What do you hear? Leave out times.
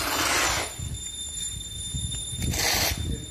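Metal shovel scraping across a concrete floor as sand and cement mix is shovelled, in separate strokes.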